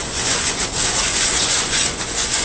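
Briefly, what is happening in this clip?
Close-miked chewing of crispy fried food.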